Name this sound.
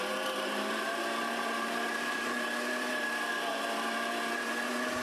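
meat grinder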